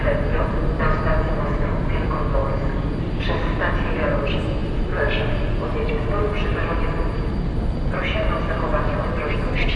Poznan, central train station - station to station
(binaural) going from platform 3 through a tunel under the old station building to the west station. train announcements, hurrying passengers, rumbling suitcases, trains idling. (sony d50 + luhd pm01 binaurals)